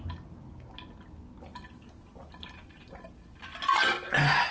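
A person drinking from an insulated bottle: soft swallowing gulps about once a second, then two loud breaths near the end.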